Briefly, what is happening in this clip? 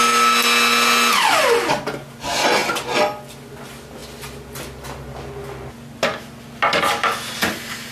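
A power tool hammering in rapid, even pulses.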